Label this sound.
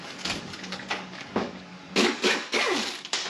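air wrench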